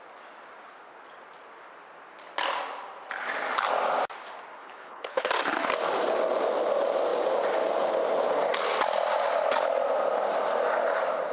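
Skateboard wheels rolling over asphalt, starting suddenly about two and a half seconds in, dipping briefly, then running loud and steady from about five and a half seconds on.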